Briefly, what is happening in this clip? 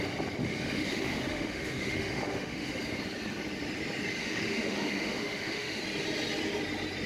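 Intermodal container freight train rolling past at close range: a steady rumble and clatter of wagon wheels on the rails, with high wheel squeal and two sharp knocks.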